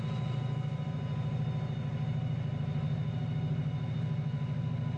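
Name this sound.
train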